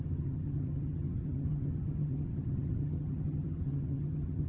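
Steady low rumble inside the cabin of a Boeing 787-9 airliner: engine and airflow noise, even in level throughout.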